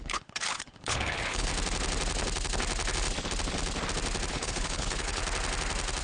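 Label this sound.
gunfire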